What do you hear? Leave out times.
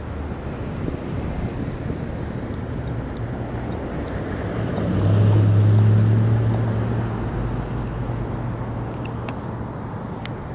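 Road traffic passing through an intersection: steady engine and tyre noise.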